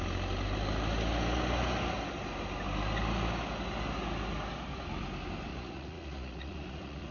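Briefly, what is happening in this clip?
JCB backhoe loader's diesel engine running under load, revving up and easing off again and again as the front bucket pushes and levels loose soil.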